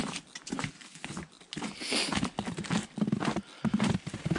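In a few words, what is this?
footsteps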